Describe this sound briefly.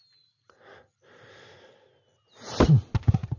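A man breathing heavily.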